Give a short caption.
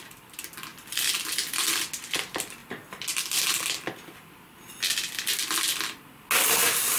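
A metal spoon scooping expanded-clay pellets and ZeoFlora granules and tipping them into a plastic orchid pot: repeated dry rattling pours of the small stones, with clinks of the spoon, separated by short pauses.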